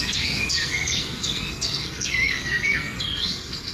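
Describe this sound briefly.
Several birds calling in short, quick, sweeping chirps and whistles that overlap, over a faint low background rumble.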